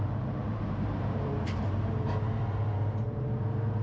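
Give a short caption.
Race car engine under load, heard from inside the stripped cockpit.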